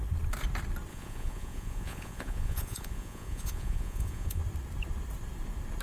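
Metal spoon stirring and clinking against an earthenware bowl of dry seasonings: a few sharp clicks, the loudest about two and a half seconds in, over a low steady rumble.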